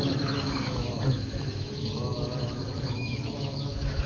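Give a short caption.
Insects chirring steadily.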